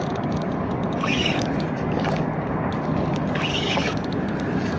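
Spinning fishing reel being cranked as a hooked sheepshead is reeled in, with short bursts of reel noise over a steady rush of background noise.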